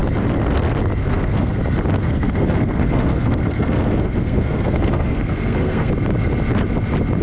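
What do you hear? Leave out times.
Steady wind rush over the microphone of a moving motorcycle, with the 1982 Yamaha XS400 Maxim's air-cooled parallel-twin engine running underneath.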